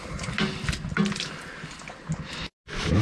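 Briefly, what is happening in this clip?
A wooden spatula stirring a thick stew in a cast iron pot, with soft scrapes and light clicks.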